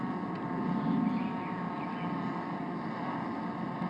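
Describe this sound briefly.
A chip shot from the rough.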